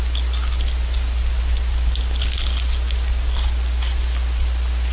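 Crunching bites and chewing of an ice cream's wafer cone, a vanilla almond cone: scattered crisp crackles, thickest around the middle. A steady low electrical hum runs underneath.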